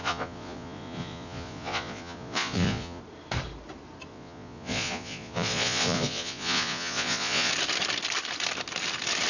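A few knocks as a thin client's case is turned onto its side and set down on a desk, the loudest two about two and a half seconds in. From about four and a half seconds in, plastic packaging crinkling steadily as it is handled.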